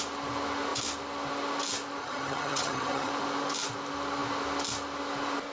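Regular scraping strokes on metal at the bench vise, about one a second, seven in all, over a steady machine hum.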